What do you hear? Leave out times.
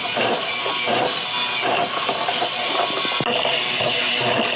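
Hollow-chisel mortiser running steadily while its square chisel is plunged again and again into a wooden rail, boring out square mortises.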